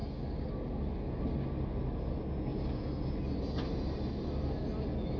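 Cabin noise of a running NABI 416 city bus: a steady low engine and road rumble, with a droning tone falling in pitch at the start. A single sharp click a little past three seconds in.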